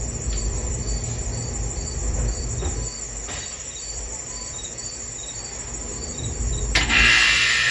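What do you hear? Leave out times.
Insects calling steadily.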